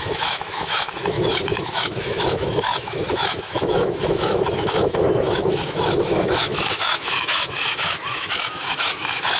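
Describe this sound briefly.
English bulldog making throaty grunting and breathing noises as it mouths and shoves a soccer ball over grass.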